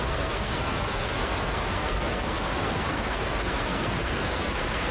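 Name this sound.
waterfall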